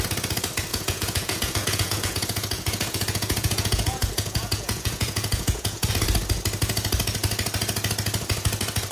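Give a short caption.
Homemade 3D-printed single-cylinder four-stroke engine running on its own with a fast, rough, even firing beat.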